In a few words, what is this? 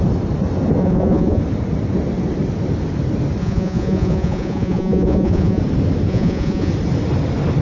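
thunder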